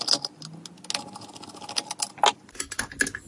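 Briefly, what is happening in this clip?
Small, irregular metallic clicks and taps from the screws and throttle cable bracket being worked loose from a Keihin CV carburetor with a screwdriver and fingers.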